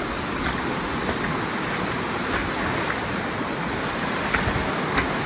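Footsteps on a dry leaf-littered dirt trail, with a few sharp crackles underfoot, over a steady rushing noise.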